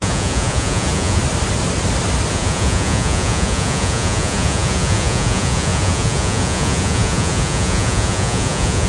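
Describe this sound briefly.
Steady roar of falling water from the Iguazú waterfalls.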